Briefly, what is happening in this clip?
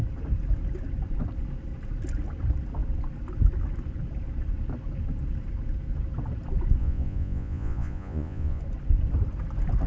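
Wind rumbling and buffeting the microphone out on open water in a boat, with small knocks and a faint steady hum underneath.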